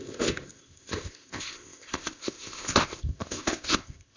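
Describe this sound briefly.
Plastic packaging bag crinkling and rustling as it is handled and lifted out of a cardboard box, in irregular bursts.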